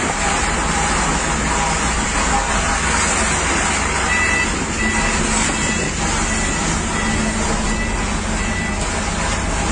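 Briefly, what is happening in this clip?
Steady motor vehicle engine and road noise, a continuous low rumble, while driving in traffic among trucks.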